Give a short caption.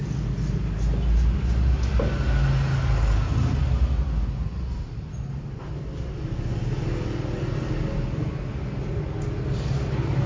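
Steady low rumble of an engine running, with faint light clicks over it.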